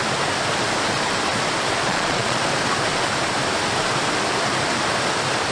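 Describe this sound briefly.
Waterfall rushing over rock ledges: a steady, even roar of falling water.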